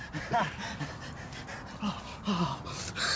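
A man's short grunts and gasps, with a brief burst of rustling near the end.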